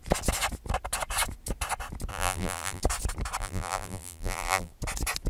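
Pencil scratching on paper in quick, irregular strokes, the sound of handwriting.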